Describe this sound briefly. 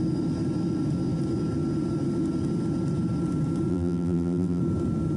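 Jet engine noise heard inside the cabin of a Boeing 737-900ER with CFM56-7B turbofans: a steady, loud roar with a thin steady whine over it, growing slightly louder over the stretch.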